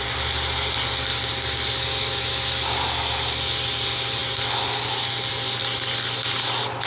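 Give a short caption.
Aerosol spray paint cans hissing in long, steady sprays.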